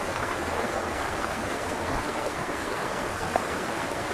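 A small mountain creek flowing over rocks: a steady, even sound of running water.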